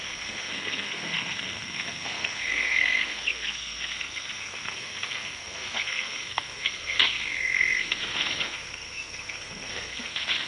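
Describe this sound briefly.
Small wild animals calling, frogs or birds.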